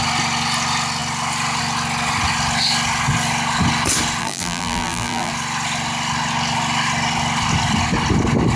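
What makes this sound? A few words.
nail gun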